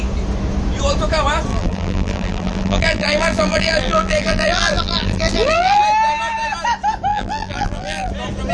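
Several men's voices talking and calling out, with one long drawn-out shout about five seconds in, over a steady low hum.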